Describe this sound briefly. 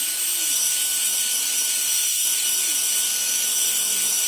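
Handheld hair dryer blowing steadily at close range on a plastic car bumper, heating it to soften the dent.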